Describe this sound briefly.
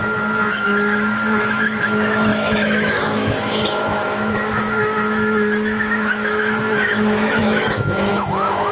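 Car tyres squealing in a long, unbroken screech over the running engine as a car spins doughnuts, throwing up tyre smoke.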